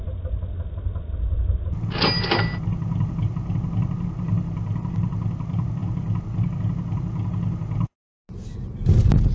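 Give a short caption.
Car driving noise heard inside the cabin from dashcam recordings: a steady low rumble of engine and tyres that changes abruptly several times from one clip to the next.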